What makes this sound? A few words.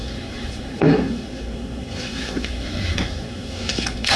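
heat gun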